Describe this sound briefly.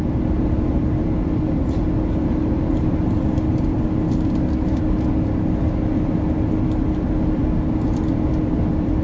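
Inside a tractor-trailer cab at highway cruising speed: a steady drone of diesel engine and road noise, with a constant low hum.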